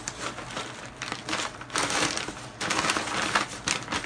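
Brown packing paper crinkling and rustling in irregular bursts as it is handled around coilover parts, loudest about two seconds in.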